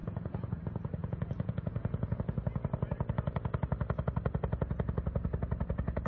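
Two-bladed Huey-type firefighting helicopter with a slung water bucket flying in low, its rotor blade slap beating at about eleven times a second and growing louder from about one and a half seconds in as it comes closer.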